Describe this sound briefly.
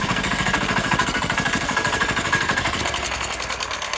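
Chinese 196cc single-cylinder diesel engine running with a rapid, even beat.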